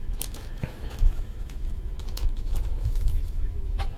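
Scattered light clicks and taps of trading cards being handled and set down on a tabletop, irregular and quiet.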